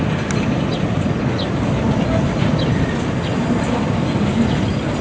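Small 1928 Amemiya-built narrow-gauge steam locomotive running with its train some way off, a low steady rumble, with faint bird chirps above it.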